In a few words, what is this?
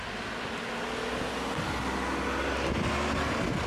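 motor vehicle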